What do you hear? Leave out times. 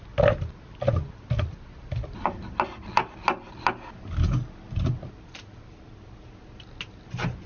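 Gift parcel being opened and handled by hand: a long run of sharp clicks, knocks and scraping.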